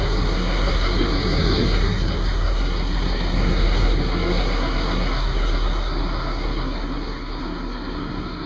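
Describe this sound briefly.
Small moped engine running on the move, mixed with heavy wind rush on the microphone.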